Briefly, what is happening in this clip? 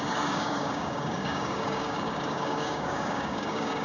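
Rubber-tyred gantry crane running as its trolley carries a hanging shipping container.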